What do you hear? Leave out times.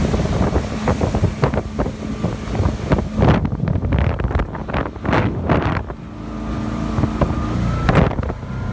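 Four Winns 224 Funship deck boat's engine running steadily under way, over rushing water and wind.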